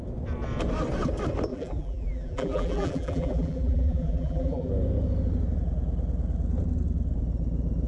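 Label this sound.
motorcycle engine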